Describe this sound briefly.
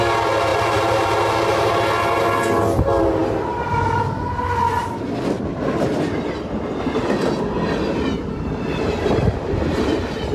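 Freight trains passing at close range, wheels rumbling and clattering over the rail joints.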